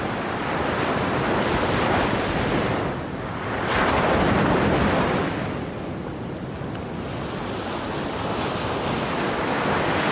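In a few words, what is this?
wind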